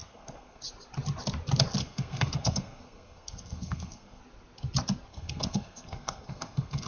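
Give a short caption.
Typing on a computer keyboard: quick runs of key clicks in bursts separated by short pauses.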